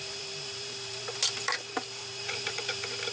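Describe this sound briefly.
Small clicks and taps from hand-soldering fine wire onto a chip's pins on a laptop memory module: a few sharp ticks scattered through.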